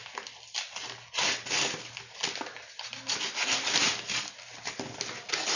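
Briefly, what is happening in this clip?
Brown paper and cardboard packaging of a mailed parcel being torn open and crinkled by hand, in irregular runs of ripping and rustling with short pauses.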